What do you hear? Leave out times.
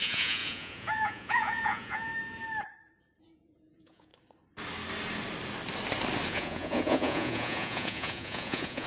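A rooster crowing several times.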